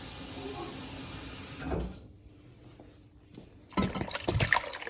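Water running steadily into a bottle for about two seconds; then, about four seconds in, the rinse water glugging out of the tipped bottle and splashing into a steel pan of browned chicken and tomato passata.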